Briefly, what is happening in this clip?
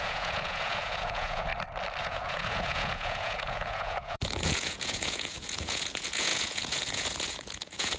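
Steady rush of heavy monsoon rain and flowing water, with a crackling patter.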